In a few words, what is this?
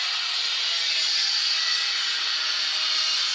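marble cutter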